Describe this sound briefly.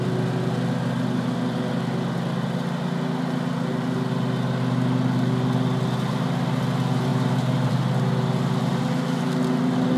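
John Deere riding lawn tractor's engine running steadily as it mows grass.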